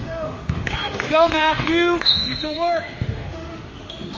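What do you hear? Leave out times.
A basketball dribbling and bouncing on a hardwood gym floor during play, with spectators talking and calling out over it, echoing in a large gym.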